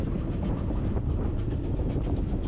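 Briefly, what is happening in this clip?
Passenger train rolling along the track: a steady rumble with the clickety-clack of wheels over rail joints.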